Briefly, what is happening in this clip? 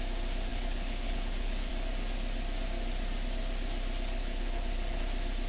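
Suzuki Swift's 1.3-litre four-cylinder engine idling steadily, heard from inside the cabin. It is idling a little high, over 900 rpm, and is not yet fully warm. The car has a brake-booster vacuum leak that makes it run lean at idle.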